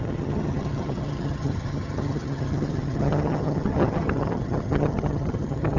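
Road noise and wind rushing in through the open window of a moving car, with other vehicles passing close alongside. The noise grows fuller about three seconds in.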